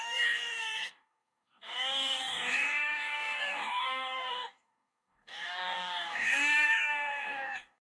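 Sheep bleating: three long, quavering baa calls with short pauses between them.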